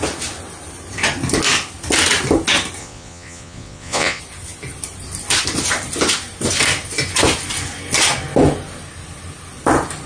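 Handling of a folding metal laptop table: scattered clicks and knocks as its plastic-jointed legs and top are moved and set, the loudest about eight and a half seconds in.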